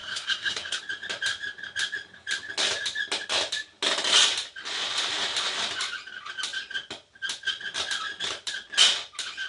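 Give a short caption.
Hand crank on the launch base of a Gakken Leonardo da Vinci helicopter kit being turned to wind the rubber bands inside the post: a fast run of plastic clicks with a steady squeak running through most of it.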